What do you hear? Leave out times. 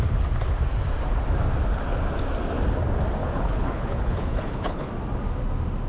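City street traffic with a heavy, steady wind rumble on the microphone.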